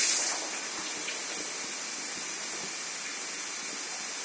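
Air hissing steadily from a hot press (hot air) plastic welding machine, with a louder rush in the first half-second before settling to an even hiss.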